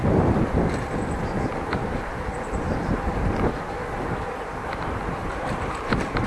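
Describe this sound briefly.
Wind rushing over an action camera's microphone while riding a bicycle, with steady road and tyre rumble that rises and falls in uneven surges, and a few faint clicks.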